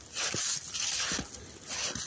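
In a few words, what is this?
footsteps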